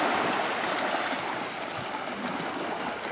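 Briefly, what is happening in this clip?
Small waves washing onto a shallow beach.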